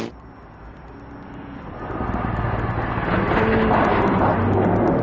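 Mitsubishi Lancer Evolution rally car's engine at high revs, growing louder over a couple of seconds as the car approaches, its pitch shifting as the driver works the throttle and gears. The level drops suddenly just after the start, before the car is heard building up.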